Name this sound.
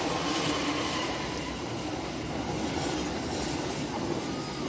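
freight train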